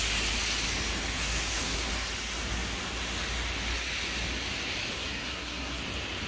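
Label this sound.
rain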